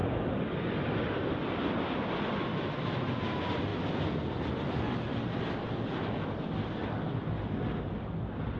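Boeing 777-300ER's twin GE90-115B turbofan engines at takeoff power: a steady jet roar with a faint whine that slowly falls in pitch. The roar eases slightly near the end.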